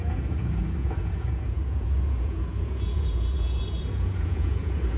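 Water bubbling in the base of a Russian-style hookah as smoke is drawn through the hose, heard as a steady low rumble that is loudest in the middle.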